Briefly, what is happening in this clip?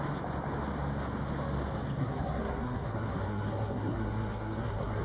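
A motor vehicle's engine running steadily as a low drone.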